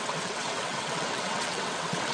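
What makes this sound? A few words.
stream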